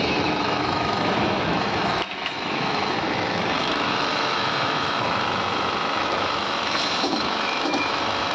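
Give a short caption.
Hydraulic pump unit running steadily, driving a hydraulic puller clamped on a railway wheelset's axle end for axle box bearing work.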